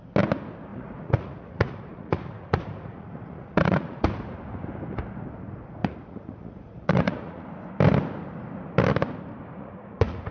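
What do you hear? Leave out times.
Daytime fireworks display.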